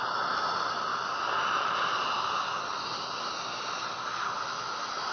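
A steady, even hiss with no breaks.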